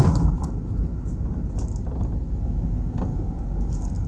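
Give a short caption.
Steady low rumble of a car driving slowly over a rough, patched lot, heard from inside the cabin, with light rattles and clicks.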